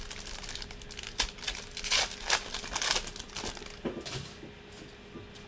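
Foil wrapper of a football trading-card pack being torn open and crumpled by hand, a crackling crinkle for about five seconds, loudest in the middle, then dying away as the cards come out.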